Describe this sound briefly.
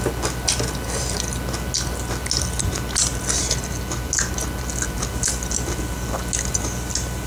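Close-miked eating sounds of a rice meal taken by hand: wet chewing, lip smacks and small crunches.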